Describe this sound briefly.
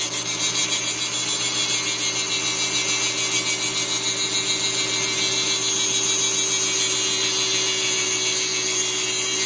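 Dremel rotary tool running steadily while grinding, a continuous rasping whine with a fast fine texture.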